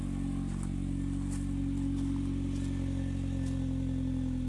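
Vauxhall Astra VXR's 2.0-litre turbocharged four-cylinder engine idling steadily through a freshly fitted Milltek full 3-inch race turbo-back exhaust. It has a rasp that the owner thinks could be a blow from the middle section, or just the raspy noise these exhausts make.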